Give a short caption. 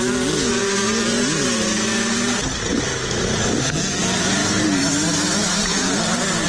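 Dirt bike engine heard from on board, revving up and down through the gears as the bike is ridden hard.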